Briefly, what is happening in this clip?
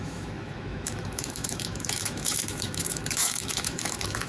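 Foil wrapper of a trading-card pack being torn open and crinkled by hand.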